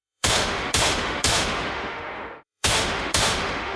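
Five loud sharp bangs, each ringing out after the hit: three about half a second apart starting about half a second in, a brief cut, then two more.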